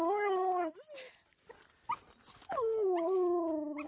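Husky-malamute cross 'talking': two long howling calls, each sliding down in pitch over about a second, with a brief rising whine between them.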